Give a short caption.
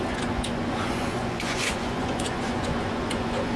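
Light metallic clicks and ticks of a screwdriver working a small screw into an Underwood typewriter's carriage parts.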